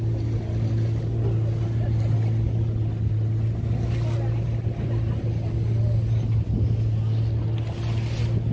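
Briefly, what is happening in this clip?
Outboard motor of a wooden fishing canoe running at a steady speed with an even, unchanging hum, with water splashing against the hull now and then.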